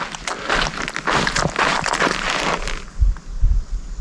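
Footsteps crunching on a gravel road at a walking pace, a quick run of crunches that stops sharply about three seconds in. A few low thumps follow near the end.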